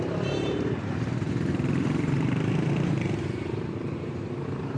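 Small motorcycle engines running as motorcycles and motorcycle-sidecar tricycles pass close by, a steady mix of engine noise. A brief high-pitched tone sounds about half a second in.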